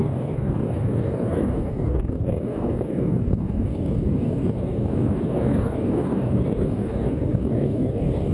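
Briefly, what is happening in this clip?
Steady wind noise buffeting the camera microphone of a paraglider in flight, a loud even rumble.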